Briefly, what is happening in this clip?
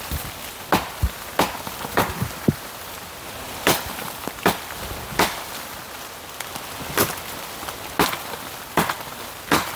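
A blade chopping into dry wood.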